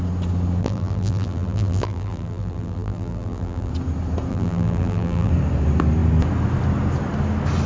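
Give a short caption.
Tennis balls struck by rackets, sharp pops scattered through a serve and rally, over the loud low drone of a motor vehicle engine running nearby that swells and shifts in pitch.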